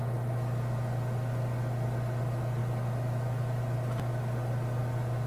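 Steady low hum of room noise, unchanging, with one faint click about four seconds in.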